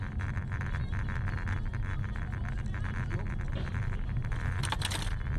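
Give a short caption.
Steady low rumble of a car driving on a snowy, icy highway, heard from inside the car.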